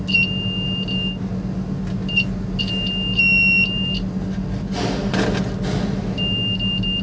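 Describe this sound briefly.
Piezo buzzer of a homemade continuity tester beeping on one steady high tone each time the probe closes the circuit through a small component's leads: about eight short, uneven beeps as contact makes and breaks, the sign that the part conducts. A low steady hum runs underneath.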